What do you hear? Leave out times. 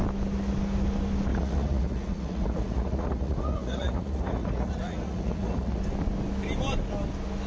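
Steady rumble of a ship under way.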